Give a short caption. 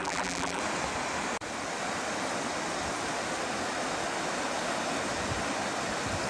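Steady rush of a river's flowing water, an even hiss with no breaks.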